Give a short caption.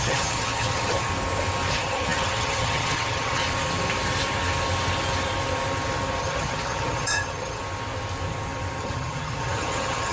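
Marinated mutton and potatoes sizzling in a nonstick kadai while a nylon spatula stirs and scrapes through them, with a few sharp knocks of the spatula against the pan.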